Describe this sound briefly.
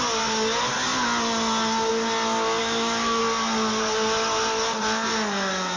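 Fiat 127 race car's engine being revved hard, its pitch rising and falling again and again as the car accelerates and brakes through a tight cone course. It runs loud and close for most of the stretch.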